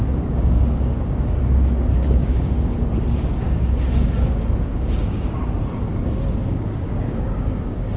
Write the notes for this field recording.
wood cutting with a chainsaw, the city, the country & me: august 3, 2011